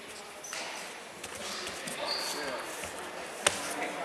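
Voices of several people murmuring in a large, echoing hall, with one sharp slap or thud about three and a half seconds in.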